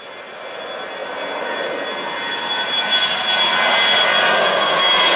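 Airbus A320 jet airliner's engines at climb power just after takeoff, growing steadily louder as the aircraft passes over. A high steady whine sits on top of the jet noise.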